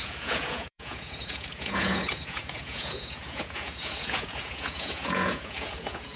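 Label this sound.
animal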